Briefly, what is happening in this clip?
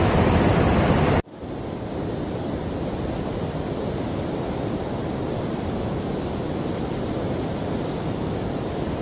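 Water rushing through an opened dam sluice gate in a loud, steady torrent.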